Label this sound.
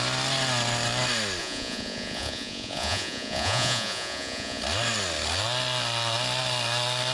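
chainsaw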